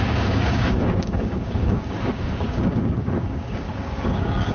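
Road traffic on a busy city street heard from above: a steady din of engines and tyres with a low rumble.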